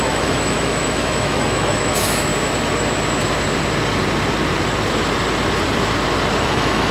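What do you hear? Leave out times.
Diesel engines of concrete mixer trucks running as they roll slowly past.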